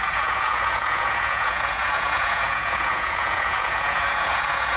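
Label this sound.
blender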